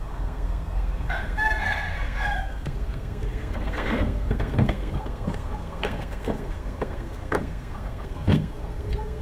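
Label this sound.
rooster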